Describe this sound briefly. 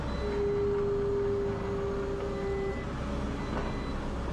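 New Holland L170 skid steer's diesel engine running steadily. A steady, higher whine comes and goes several times over it.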